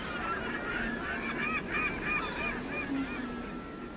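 A flock of birds calling, many short arched cries overlapping, thickest in the middle and thinning toward the end, over a steady low rushing background.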